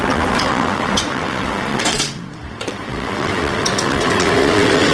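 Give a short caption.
Road traffic.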